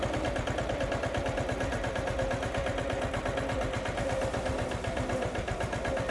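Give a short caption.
Engine of a small 10.5 HP Shujaa tractor running steadily at a constant speed, with a quick, even pulsing beat.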